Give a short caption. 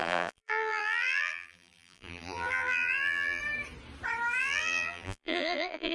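Domestic cat meowing repeatedly for a shrimp held above it: several long, drawn-out calls that rise and bend in pitch, begging for the food.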